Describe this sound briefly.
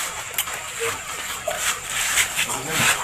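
Irregular sharp knocks and thuds of durians being handled and set down in a truck's wooden cargo box, with voices around.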